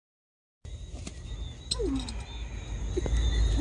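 After nearly a second of silence, insects shrilling steadily in high tones over a low rumble, with a sharp click about two seconds in.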